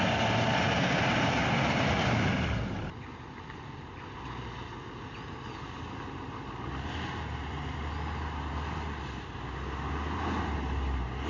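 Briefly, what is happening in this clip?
Toyota LandCruiser 200 Series V8 engine working as the 4WD crawls through a rough ditch, with traction control pulling it through while two wheels have little grip, and wind on the microphone.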